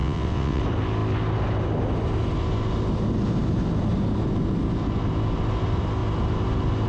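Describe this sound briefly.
Honda CB 250F Twister's single-cylinder four-stroke engine running at a steady cruising speed, a constant drone under a haze of road and wind noise.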